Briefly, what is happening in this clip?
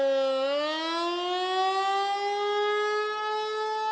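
Federal Signal 508-128 rotating electromechanical siren winding up from low and sounding the attack signal.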